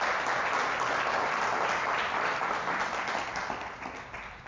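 Audience applauding, the clapping thinning and dying away over the last couple of seconds.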